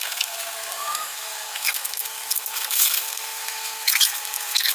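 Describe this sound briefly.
Sped-up timelapse audio of bench work: a rapid scatter of clicks and knocks from plywood and bar clamps being handled, mixed with short squeaky chirps, all shifted high in pitch with no low sound left.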